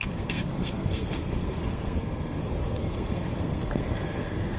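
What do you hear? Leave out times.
Knife carving a wooden spoon.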